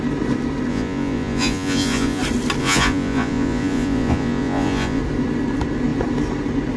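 Metal spatula scraping across a nonstick frying pan as it slides under a fried egg, loudest about two and a half seconds in, followed by a single click. An electric fan hums steadily underneath.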